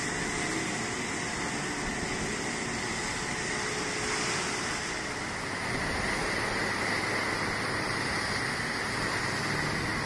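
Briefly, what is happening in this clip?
Steady sea noise of waves washing over harbour breakwater rocks, mixed with the engines of small outrigger fishing boats motoring past.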